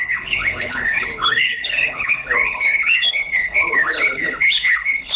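Many caged songbirds, white-rumped shamas among them, singing and calling over one another in a dense, fast chorus. A long high whistle starts near the end.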